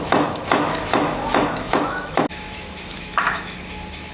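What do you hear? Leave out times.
Steel cleaver slicing cucumber on a wooden chopping board.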